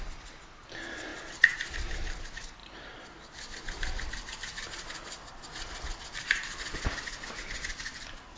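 Table salt shaken from a shaker onto scored pork rind, with fingers working on the skin: a fast, even scratchy rasping with a couple of short pauses.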